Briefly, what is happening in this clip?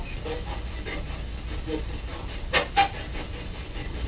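Steady hiss of a quiet room as picked up by a small camera's microphone.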